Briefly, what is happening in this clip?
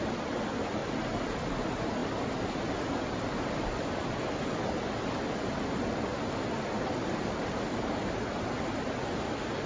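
Steady rush of fast river rapids churning over rocks.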